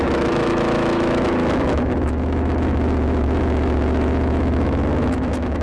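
Aprilia Tuono V4 motorcycle's V4 engine running at a steady, even note while cruising, with wind rush over the microphone.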